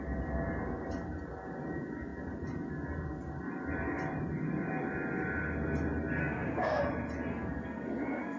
Cl. 53b Sur, Bogotá, Colombia - Interior apartamento bosa chicala
Recorded in the morning, with a cellphone in the interior of an apartment, everything seems in general as if you were on a fishbowl, something usual when you live on the first floor in the middle of other apartments. Still, you can hear the characteristic sound of airplanes, dogs, people, and cars.